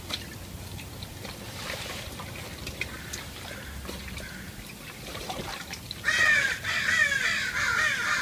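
A crow cawing several times in quick succession, starting about five and a half seconds in and lasting nearly three seconds, each call a harsh falling note.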